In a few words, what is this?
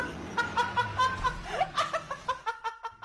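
laughter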